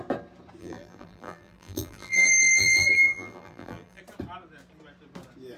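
Microphone feedback through the PA during a mic check: a loud, steady, high-pitched squeal on a single held pitch, lasting about a second and starting a couple of seconds in.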